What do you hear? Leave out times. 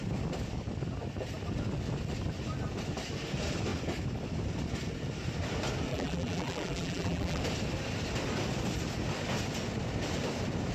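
A Pakistan Railways passenger coach running at speed, heard from the rear of the train: a loud, steady rumble with the clatter of wheels over rail joints.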